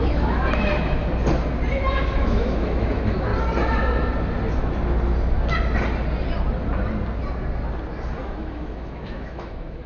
Sun Yat-Sen Memorial Hall - Guard ceremony
In the hall of the Guard ceremony, Sony PCM D50 + Soundman OKM II
Taipei City, Taiwan, 29 September